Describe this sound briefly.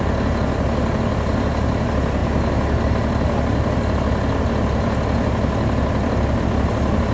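Caterpillar C13 ACERT diesel engine of a NABI 40-foot transit bus, heard from the rear seat just ahead of the engine bay, running at a steady idle.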